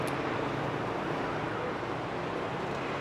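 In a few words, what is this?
engine hum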